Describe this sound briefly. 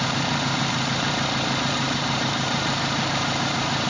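2000 Dodge Neon's four-cylinder engine idling steadily, heard up close in the open engine bay.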